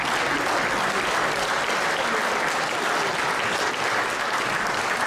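An audience applauding steadily, a dense even clapping with no letup.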